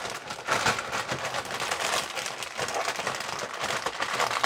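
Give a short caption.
Plastic instant-noodle packaging crinkling and crackling as hands handle the opened bag and dig the sachets out of it, on and off with a few short pauses.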